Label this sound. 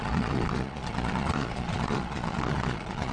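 car engine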